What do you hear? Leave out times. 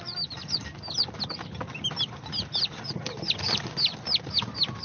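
A brood of day-old domestic chicks (Brahma, Cochin bantam, Sultan and İspenç) peeping constantly.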